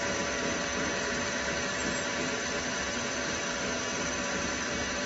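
Tormach CNC lathe turning an aluminium bar dry, without coolant: a steady cutting noise with a constant high whine from the spindle drive.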